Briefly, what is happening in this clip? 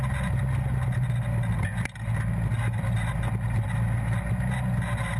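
Polaris RZR side-by-side's engine running steadily as it drives along a dirt trail, heard loud from inside the open cab.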